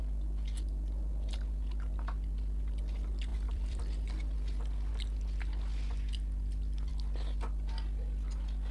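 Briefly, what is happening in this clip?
Close-up chewing and mouth sounds of a person eating rice and mutton curry by hand: scattered small wet clicks and smacks.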